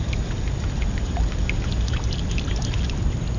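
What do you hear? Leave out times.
Small wooden topwater frog lure being worked across a pond's surface, splashing and gurgling as it is pulled.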